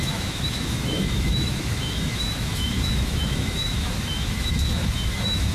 Crickets Rain and Thunder
Field recording of rain crickets and some thunder in the country